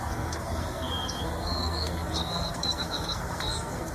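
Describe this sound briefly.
Small songbirds giving faint, short, high chirps scattered throughout, over a low steady background hum.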